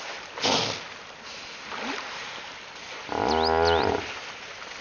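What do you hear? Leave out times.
Hippos in a crowded pool trumpeting.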